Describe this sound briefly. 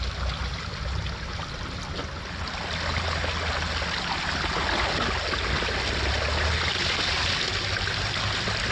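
Shallow creek water running and trickling through a blockage of sticks and leaf litter.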